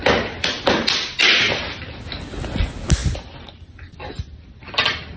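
A string of sharp, irregularly spaced clicks and taps mixed with a few short breathy hisses, with a quieter stretch about two thirds of the way through.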